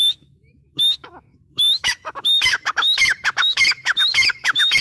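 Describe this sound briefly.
Grey francolin calling.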